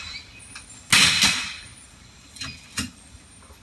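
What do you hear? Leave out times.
.22 LR rimfire rifle shots.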